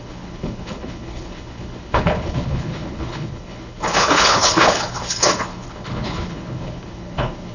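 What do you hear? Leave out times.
Metal kitchen utensils and cookware clattering.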